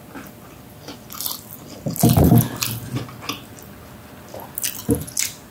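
Close-up eating sounds of a person biting and chewing food taken by hand. The sounds are mostly faint, with a loud cluster of bites and chews about two seconds in and a smaller cluster near the end.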